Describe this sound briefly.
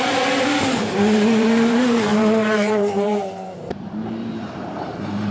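Rally cars at full speed on gravel stages, one after another: engines revving up and dropping back with each gear change, over the noise of tyres sliding and spraying gravel. The sound changes abruptly several times as one car gives way to the next.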